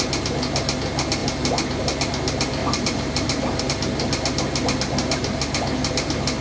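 Steady low mechanical hum with a rapid, uneven clicking over it.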